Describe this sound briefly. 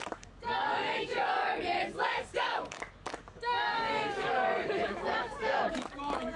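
A group of students chanting 'Donate your organs, let's go' together in repeated bursts, punctuated by hand claps.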